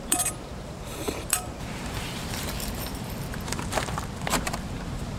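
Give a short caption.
Light metallic clinks and clicks of handled camp utensils and cookware.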